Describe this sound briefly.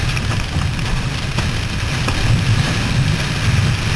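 Windsurfing board sailing over chop: a steady low rumble of wind buffeting the rig-mounted camera's microphone, with water rushing past the board and a few faint ticks of spray or chop striking.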